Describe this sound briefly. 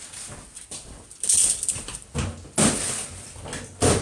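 A few sharp knocks and clatters, with rustling between them.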